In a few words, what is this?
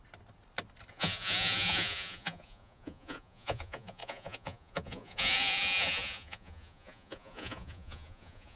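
electric screwdriver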